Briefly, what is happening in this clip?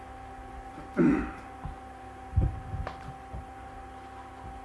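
A steady electrical hum with a few dull knocks and thumps over it.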